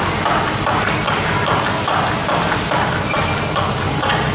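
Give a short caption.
Baby macaque suckling on a feeding bottle's teat.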